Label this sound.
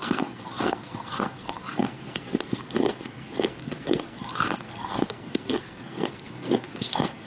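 chewing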